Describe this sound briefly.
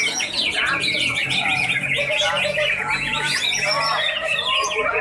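Several caged green leafbirds (cucak ijo) singing at once: rapid, overlapping warbled phrases and chirps with no break.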